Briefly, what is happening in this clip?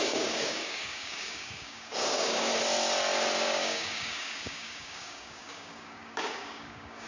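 Ceramic floor tile being tapped down into wet cement mortar with the butt of a hammer handle.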